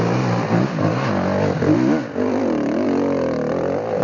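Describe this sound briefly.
Enduro motorcycle engine revving up and down as the bike rides the dirt trail, its pitch rising and falling with the throttle.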